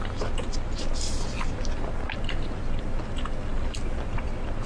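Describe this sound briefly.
Close-miked biting and chewing of braised pork large intestine: wet mouth sounds with scattered sharp clicks and a few louder bites.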